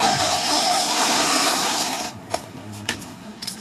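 Electric mixer grinder (mixie) run in one short burst of about two seconds for a coarse grind of the coconut mixture, starting suddenly and stopping again. A few clicks of the jar being handled follow.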